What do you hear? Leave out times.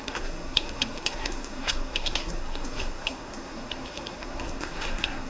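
Computer keyboard keys and mouse buttons clicking in an irregular run of taps, some in quick clusters.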